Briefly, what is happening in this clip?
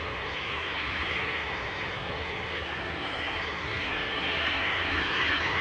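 Airbus A318's twin CFM56 turbofan engines running at taxi power as the airliner rolls slowly past on the runway.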